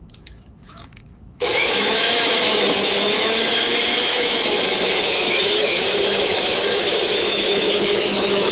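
Corded electric garden tiller's motor cutting in suddenly about one and a half seconds in and then running loudly and steadily as its tines churn the soil, its whine wavering a little in pitch. Before it, only a few faint clicks.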